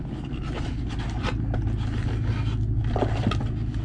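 Cardboard subscription box being opened by hand: the lid lifted and the box handled, with light scraping and a few soft clicks of cardboard over a steady low hum.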